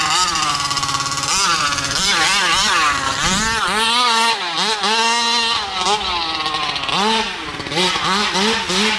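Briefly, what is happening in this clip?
Taylor 50cc two-stroke engine of a 1/5-scale RC buggy revving hard and backing off over and over as it is driven, its pitch sweeping up and down repeatedly, with a couple of stretches held at high revs of around 12,000 to 15,000 rpm.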